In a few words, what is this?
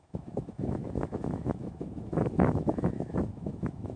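wind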